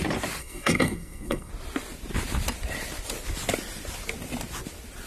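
Hammer strikes while a cow's hoof is being trimmed: two sharp knocks, about half a second and half a second in, then a few fainter taps.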